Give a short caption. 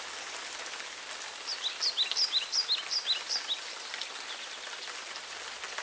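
Steady hiss of rain falling on a lake.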